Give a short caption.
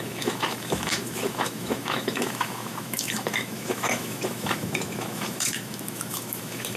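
Close-up chewing and mouth sounds of someone eating hibachi steak, chicken, shrimp and vegetables, with scattered sharp clicks as a metal fork picks food from an aluminium foil pan.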